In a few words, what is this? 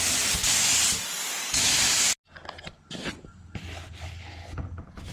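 spray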